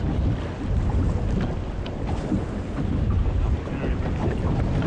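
Wind buffeting the microphone over the slap and wash of choppy sea water against a small boat's hull.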